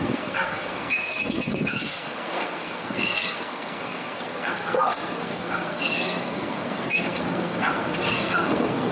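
Songbirds calling: short high chirps every second or so, with a louder rapid chatter about one and a half seconds in. Soft low knocks of foil pans being set on the grill grate come between them.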